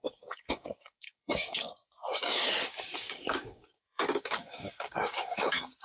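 Close-miked chewing with wet lip smacks and clicks as a mouthful of rice and pork belly is eaten. Near the end come sharper clicks as metal kitchen scissors and tongs are handled over the pan.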